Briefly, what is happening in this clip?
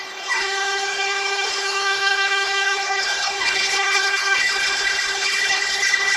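Several horns blaring with long held notes.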